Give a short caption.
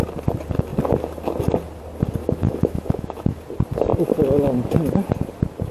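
Bicycle riding over rough, cracked sea ice: a constant rapid clatter of knocks and rattles as the tyres bump across the uneven ice, louder in stretches.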